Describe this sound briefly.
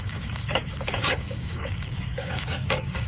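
Steady rain falling, with many individual drops ticking throughout.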